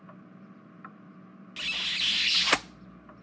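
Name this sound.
bird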